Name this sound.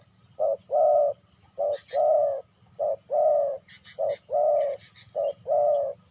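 dove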